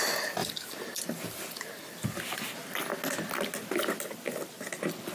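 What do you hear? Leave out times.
Sticky, irregular clicks and squelches of homemade shower-gel slime being stirred with a cotton swab and poked with fingers in a small plastic tub.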